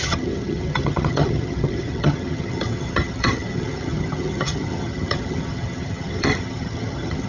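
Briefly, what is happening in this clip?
Bacon sizzling in oil in a frying pan, with a few sharp knocks of a utensil against the pan.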